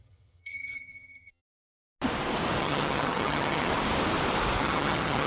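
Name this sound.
surf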